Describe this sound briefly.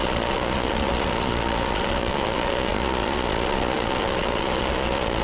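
Motorcycle engine running steadily at cruising speed, its pitch nearly constant, over a steady rushing noise.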